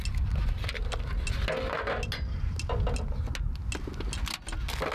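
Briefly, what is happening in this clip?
Plastic film and packaging crinkling and rustling as an aluminium foil tray of nabeyaki udon is unwrapped, with sharp crackles and light clinks of the thin foil tray.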